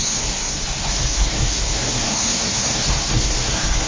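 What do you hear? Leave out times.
Steady rush of lake surf breaking on a sand beach, with wind rumbling on the microphone.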